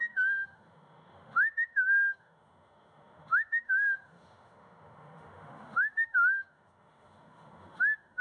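A person whistling a short two-note call to the puppy, five times at roughly two-second intervals. Each call is a quick upward-sliding note followed by a slightly lower held note.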